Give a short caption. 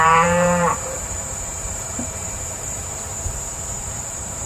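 Hereford cattle mooing.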